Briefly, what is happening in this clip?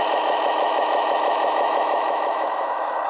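Engine running sound from a radio-controlled model fire truck.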